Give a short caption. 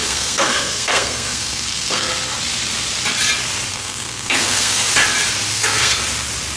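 Thin-sliced ribeye sizzling on a flat-top griddle while a metal spatula scrapes and clacks against the griddle top, stirring and chopping the meat.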